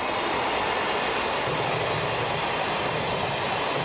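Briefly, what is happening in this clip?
Electric-locomotive-hauled train of old-type passenger coaches passing close by.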